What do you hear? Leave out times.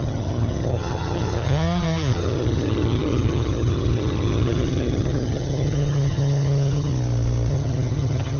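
Chainsaw revving high with a wavering pitch as it cuts.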